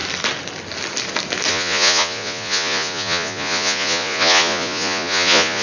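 Packaging crinkling and crackling in scattered rustles as a heavy mail package is worked open by hand, with a louder crackle about four and a half seconds in.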